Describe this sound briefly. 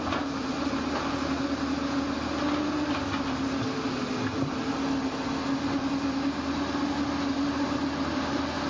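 Caterpillar 320C hydraulic excavator's diesel engine running steadily under working load, with a steady hum that wavers slightly in pitch as the boom and bucket move.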